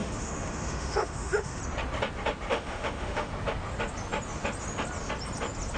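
A dog panting: quick, even breaths, about four a second, starting about half a second in, over a steady hiss.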